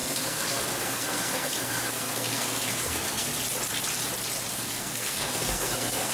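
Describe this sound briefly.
Hurricane-band wind and rain: a steady, loud rush of wind-driven rain and gusts tossing palm fronds.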